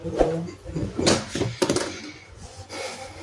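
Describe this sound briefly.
Irregular knocks and rustles of tailoring tools being handled on a cutting table: a ruler is shifted and a cloth tape measure is pulled out and laid over fabric.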